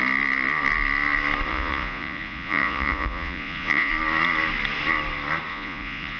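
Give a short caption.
250-class motocross bike engine, heard from on the bike during a race, revving up and down again and again as the rider shifts and gets on and off the throttle, easing off at times through the corners.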